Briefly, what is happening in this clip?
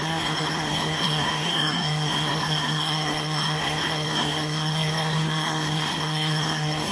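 Electric Xcottero quadcopter flying, its motors and propellers giving a steady buzzing hum with high, even whining tones over it.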